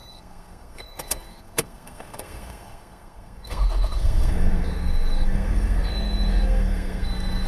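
Toyota car engine started with the key, heard from inside the cabin: a couple of clicks from the key in the ignition, then about four seconds in the engine catches. Its revs rise briefly and it settles into a steady idle.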